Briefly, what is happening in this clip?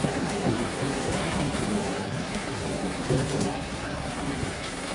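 Heavy rain pouring down steadily.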